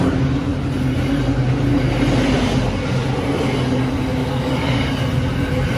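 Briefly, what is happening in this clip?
Container freight train wagons rolling past at close range: a steady, loud rumble of steel wheels on the rails, with faint whining tones coming and going above it.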